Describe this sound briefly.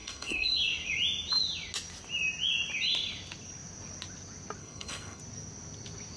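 Forest ambience: a steady high-pitched insect drone throughout.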